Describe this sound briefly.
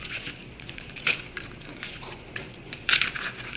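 A die-cast Cruz Ramirez Color Changers toy car being dunked and moved about in a small plastic tub of cold water: a string of irregular small clicks and knocks.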